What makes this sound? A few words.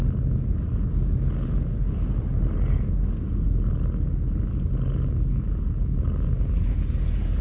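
cat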